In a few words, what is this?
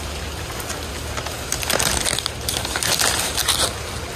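rustle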